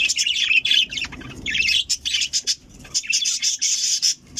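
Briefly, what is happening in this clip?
A flock of budgerigars chattering and warbling without pause: a dense stream of rapid, high chirps and squeaks from several birds at once.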